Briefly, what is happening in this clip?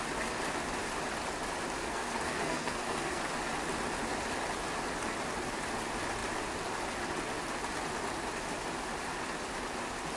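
Rain falling steadily, an even, dense hiss with no thunderclaps.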